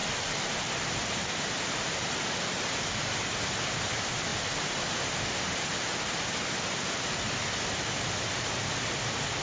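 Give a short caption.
Small waterfall and its white-water rapids rushing into a pool, a steady, unbroken noise of falling water close by.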